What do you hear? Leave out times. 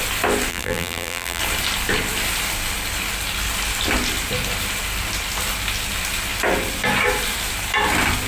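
Diced zucchini, red bell peppers and onion frying in oil in a metal pan: a steady sizzle.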